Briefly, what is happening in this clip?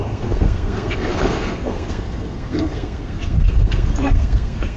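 Plastic tarp rustling and crinkling in short bursts as it is drawn over a yearling colt's head and back.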